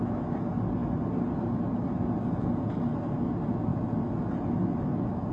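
Steady low background hum and rumble of room noise, with no distinct event.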